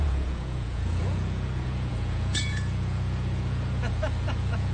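John Deere 755 compact utility tractor's diesel engine running steadily, its note shifting just after the start. A single sharp metallic clink rings out about halfway through.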